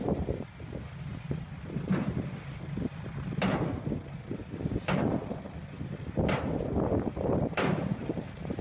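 Six-wheel dump truck running with its tipper body coming down after dumping soil. The engine hums steadily, and from about three and a half seconds in there is a series of five sharp knocks, roughly one every second or so.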